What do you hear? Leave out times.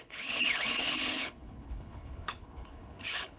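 Cordless drill boring holes in a small steel plate.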